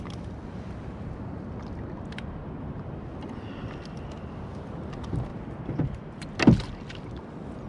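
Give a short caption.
Steady water noise around a fishing kayak.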